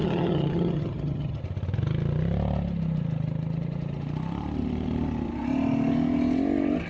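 Enduro motorcycle engine revving: the pitch swings up and down twice, then climbs to a higher, steadier pitch about four seconds in before dropping off sharply just before the end.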